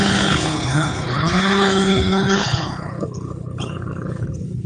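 A motor vehicle's engine running as it is ridden, its pitch rising and then dropping, with a steady rush of wind and road noise; the engine fades out about halfway through and a bird chirps briefly.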